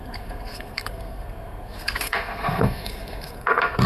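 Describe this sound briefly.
Hands handling a Sony QX1 lens-style camera and its ADP-FSK1 articulating mount: scattered clicks, snaps and light knocks of small plastic camera parts being opened, fitted and latched, with rubbing between them.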